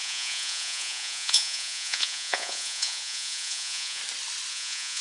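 Onions, green chillies and spice powders frying in coconut oil in an uruli, with a steady sizzle. A few sharp clicks come over it, the loudest about one and a half seconds in.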